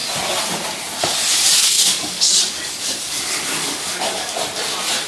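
A floor duster sweeping across a hardwood floor, two short hissing swishes about one and a half seconds in, with a couple of light knocks before them.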